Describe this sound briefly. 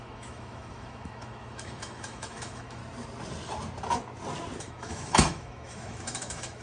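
Scattered clicks and knocks of hand tools and small engine parts being handled.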